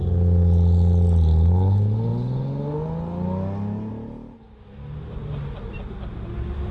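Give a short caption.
1955 Mercedes-Benz 300SL Gullwing's fuel-injected straight-six being revved through its exhaust.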